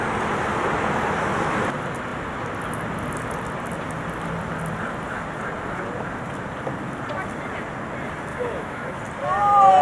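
Steady outdoor background noise with faint voices in the distance, and no distinct event; the level steps down slightly about one and a half seconds in.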